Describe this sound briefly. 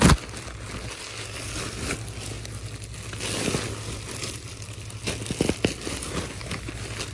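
Plastic packaging crinkling and rustling as it is handled.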